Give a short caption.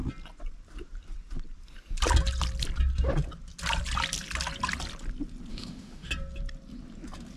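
Water splashing and trickling in several irregular bursts.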